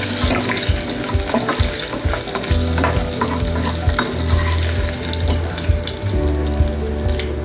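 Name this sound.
frying food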